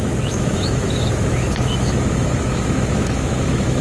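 A steady low engine drone, with a few short, high bird chirps over it in the first two seconds.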